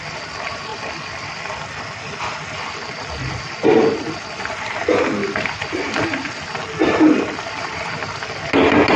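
Metal spoon stirring and scraping pork curry in an aluminium pan, soft and now and then. About eight and a half seconds in comes a loud burst of rapid scraping and knocking against the pan.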